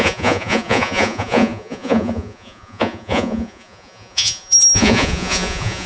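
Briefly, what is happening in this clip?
Plastic screw cap being twisted off a plastic jug.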